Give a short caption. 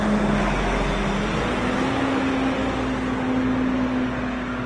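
Road traffic on a wide city street.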